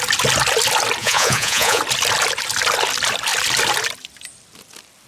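Water pouring and splashing steadily for about four seconds, then stopping abruptly.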